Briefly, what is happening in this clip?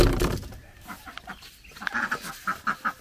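Indian Runner ducks quacking and chattering in quick, short calls.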